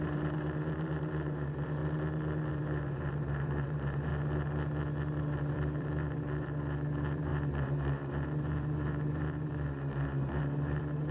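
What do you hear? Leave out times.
Quadcopter drone's motors and propellers humming steadily in flight, picked up by its own onboard camera.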